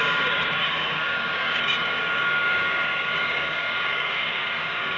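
Double-walled stove burning under forced draught, air blown in through a duct on its side: a steady rushing roar with a steady high whine over it.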